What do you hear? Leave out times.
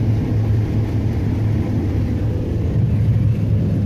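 New Holland TR88 combine harvesting corn, heard from inside the cab: a constant, loud drone of engine and threshing machinery, with a strong low hum.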